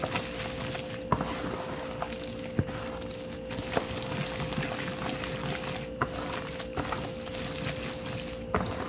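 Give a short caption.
Gloved hand mixing wet kimchi seasoning paste (red pepper flakes, glutinous rice porridge, sliced radish, onion and scallions) in a large plastic bowl: continuous wet squishing and rustling, with scattered sharp clicks.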